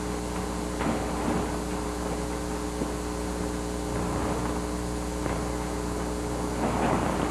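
Steady electrical mains hum, with a few faint scuffs and rustles of movement about 0.9 and 1.5 seconds in and again near the end.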